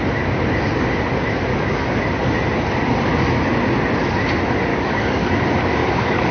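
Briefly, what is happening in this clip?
Mercedes-Benz coach's diesel engine running as the bus moves slowly past.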